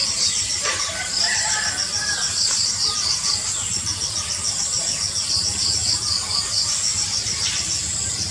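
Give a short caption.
Insects chirping in rapid, repeating trains over a low steady hum.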